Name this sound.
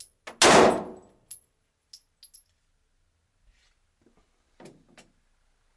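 pistol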